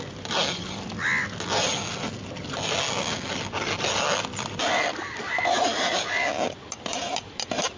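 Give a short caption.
Metal spoon scraping and pressing dragon fruit pulp through a stainless steel mesh strainer, in uneven wet strokes.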